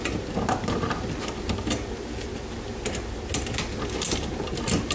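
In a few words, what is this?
screwdriver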